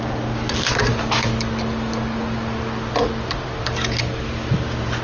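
A few light metallic clicks and taps from the rusted Krag-Jorgensen rifle action and tools being handled, the loudest about a second in, over a steady low hum.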